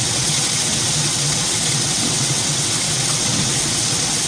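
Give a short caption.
Hamburger patties sizzling in a frying pan, a steady hiss.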